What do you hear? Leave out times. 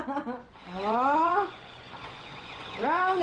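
Two siren-like wails.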